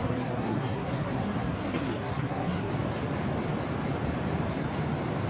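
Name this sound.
insect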